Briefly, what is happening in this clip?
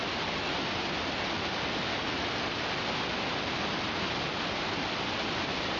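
Waterfall cascading over rocks.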